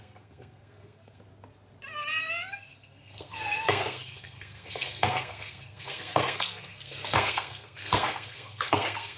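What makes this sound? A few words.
cat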